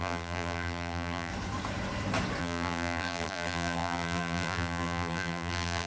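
Small cardboard box of a red dot sight being handled and opened: scattered light taps and clicks, the sharpest a little past halfway through.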